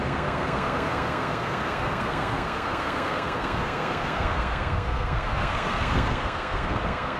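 Heavy rain pouring down in a steady hiss, with gusting wind buffeting the microphone as a low, uneven rumble that is strongest around the middle.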